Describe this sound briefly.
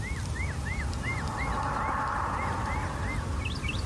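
Northern mockingbird singing, running through a series of different phrases and repeating each several times before switching, over a steady low rumble.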